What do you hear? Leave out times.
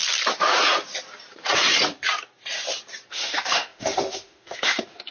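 Plastic air-column cushioning and a plastic bag crinkling and rustling as they are handled and pulled away, in irregular bursts.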